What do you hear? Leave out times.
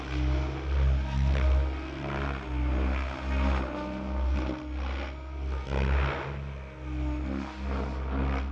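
Goblin 700 radio-controlled helicopter.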